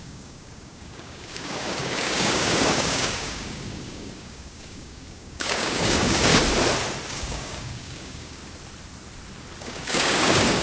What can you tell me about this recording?
Soundscapes > Nature
WATRSurf-Gulf of Mexico Early Morning Beach Shoreline, strong surf, breaking waves, gulls, 630AM QCF Gulf Shores Alabama Zoom H3VR
Early morning beach shoreline, medium surf, waves crashing.
beach, ocean, shore, surf, water, waves